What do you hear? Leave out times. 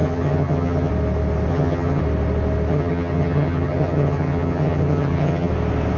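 Onboard sound of a 2011 New Flyer D60LFR articulated bus, its Cummins ISL9 diesel and Allison B500R automatic transmission running steadily at freeway speed: a constant low engine drone with a steady whine above it.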